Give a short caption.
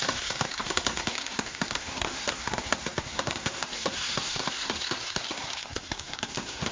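Fireworks display: many aerial shells and firecrackers going off together in rapid, unbroken bangs and crackles.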